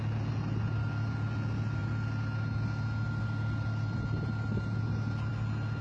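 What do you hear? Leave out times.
MiG-23BN's Tumansky R-29B-300 turbojet running on the ground during an engine test run: a loud, steady jet noise with a low hum and a thin high whine.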